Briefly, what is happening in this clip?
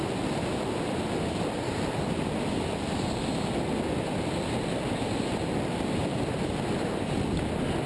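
Airflow rushing over the wing-mounted camera's microphone as a tandem hang glider glides in low to land.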